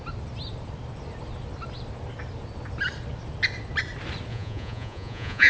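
Birds calling: scattered short chirps and calls, a cluster about halfway through and the loudest just before the end, over a steady low rumble.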